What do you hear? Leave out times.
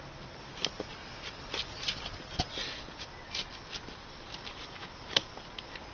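Small Fiskars hatchet chopping and splitting a chunk of basswood.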